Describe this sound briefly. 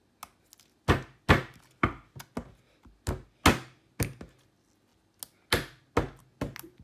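Repeated sharp knocks and thumps, irregular, some single and some in quick runs with short pauses between. It is deliberate banging, made as background noise to drown out slime being poked.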